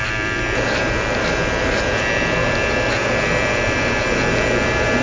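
Electric hair clipper running with a steady buzz as its blade cuts hair on the side of the head.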